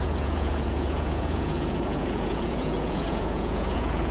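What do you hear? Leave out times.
A diesel engine running steadily under load, with a strong low hum and a constant mechanical rattle.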